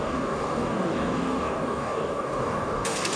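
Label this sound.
ambient noise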